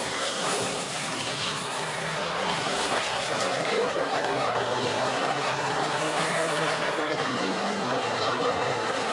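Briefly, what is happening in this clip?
Super late model stock cars racing, their V8 engines running hard.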